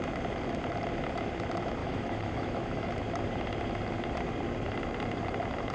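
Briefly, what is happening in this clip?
A 2001 York 2.5-ton central air conditioner condenser unit.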